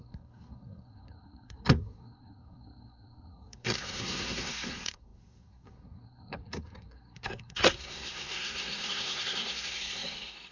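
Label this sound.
electric screwdriver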